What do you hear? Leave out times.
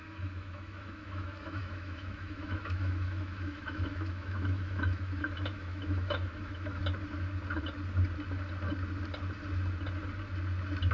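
Lemken VarioPack furrow press rolling over freshly ploughed soil behind a tractor-drawn plough: a steady low rumble with scattered metallic clicks and knocks from the press rings.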